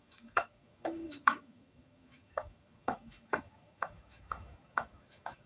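Small kitten licking and nibbling a person's fingers: soft, quiet mouth clicks, about two a second.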